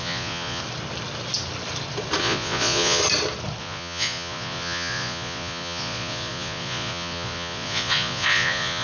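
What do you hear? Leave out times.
Sliced bell peppers, carrots and onion sizzling steadily in a frying pan while being stir-fried.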